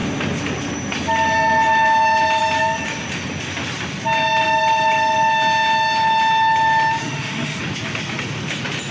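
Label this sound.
train horn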